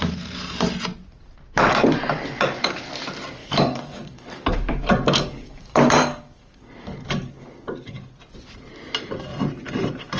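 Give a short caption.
Hand work on cast-iron machine parts: scattered metal clinks and knocks as parts and tools are handled.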